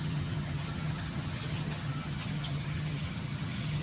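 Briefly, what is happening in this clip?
Steady low rumbling outdoor background noise, with a few faint sharp clicks scattered through it.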